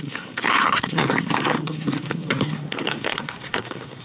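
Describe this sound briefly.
Plastic lighters and a plastic bottle being handled on dry grass: a string of sharp clicks, rattles and short scrapes.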